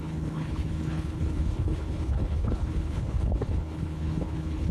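A boat engine running steadily, with gusts of wind buffeting the microphone from about two seconds in.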